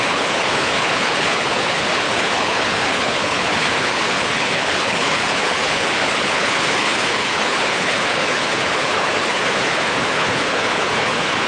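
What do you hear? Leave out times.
Steady, unbroken rush of water from Niagara's Horseshoe Falls pouring into the gorge.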